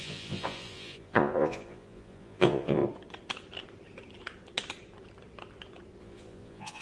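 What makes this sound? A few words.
pouring seeds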